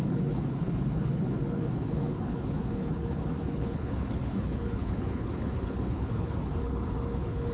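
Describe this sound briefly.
Express car wash tunnel dryer blowers running, heard from inside the car.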